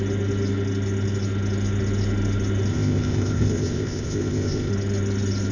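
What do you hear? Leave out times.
Electric potter's wheel motor running at a steady speed, a loud, unchanging hum as a large bowl of wet clay is thrown on it.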